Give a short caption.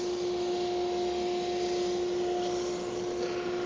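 Drum sander running steadily with a constant motor hum.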